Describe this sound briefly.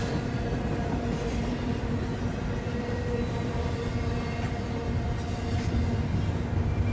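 Double-stack intermodal freight train passing close by: a steady rumble of wheels on rail.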